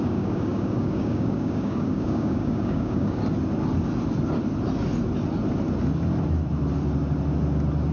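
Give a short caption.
Bus engine running and road noise heard inside the cabin while driving.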